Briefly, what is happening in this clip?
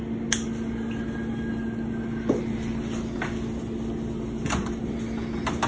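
Scattered light clicks and knocks of glass jars and plastic containers being moved about on refrigerator shelves, over a steady low hum.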